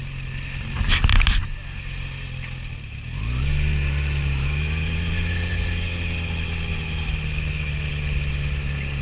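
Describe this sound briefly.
Kawasaki ZX-6R's 600cc inline-four engine running at low revs as the motorcycle rolls slowly.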